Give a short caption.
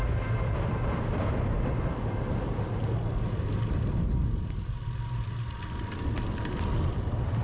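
Wind rumbling on the microphone and road noise from a moving bicycle, steady.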